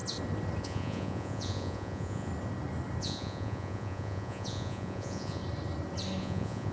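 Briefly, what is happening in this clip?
Small songbirds calling around a seed feeder.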